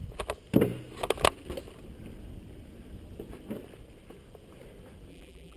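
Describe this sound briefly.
Mountain bike riding fast over a dirt trail.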